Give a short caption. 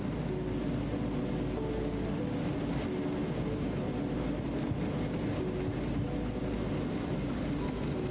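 Steady low rumble inside the cabin of a Boeing 777-300 airliner taxiing with its engines at idle.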